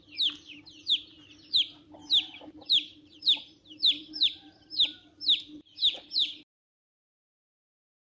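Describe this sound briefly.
Sheep bleating, about six long calls one after another.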